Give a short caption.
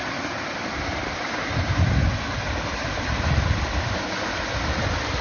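Steady rush of running water in a rocky creek, with a few brief low rumbles underneath.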